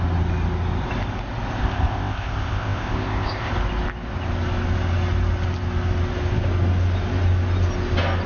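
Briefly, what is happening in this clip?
BMW 328i's 3.0-litre N52 inline-six idling with a steady low hum.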